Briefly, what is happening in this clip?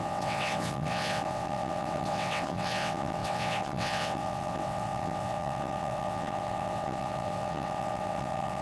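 Pellet-extruder 3D printer built on modified Prusa MK4 mechanics printing the first layer, its stepper motors whining steadily with several brief louder rasps as the head moves.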